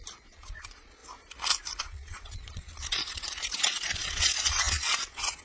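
A marmot biting and chewing a piece of food, a quick run of crisp crunches that grows denser and louder in the second half, over a steady low rumble.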